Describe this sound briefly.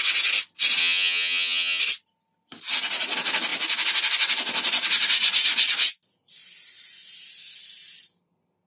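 Sanding and rubbing on foam model parts, heard as a series of short scraping clips separated by sudden silent gaps.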